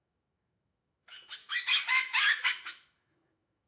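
African grey parrot giving a loud burst of rapid short calls, about ten in quick succession, starting a little over a second in and lasting under two seconds.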